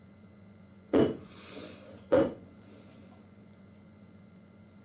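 Two sharp knocks about a second apart, over a faint steady hum.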